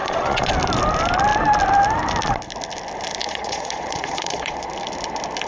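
Underwater sound picked up by a GoPro in its waterproof housing: a wavering whine glides up and down and then cuts off abruptly about two and a half seconds in. Scattered sharp clicks and crackle run throughout.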